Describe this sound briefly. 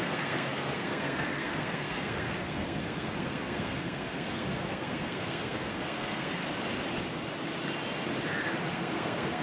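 Steady outdoor city ambience: an even, low hum of traffic.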